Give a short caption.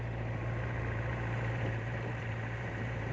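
Motorboat engine running steadily with a constant low drone as the boat travels along the water.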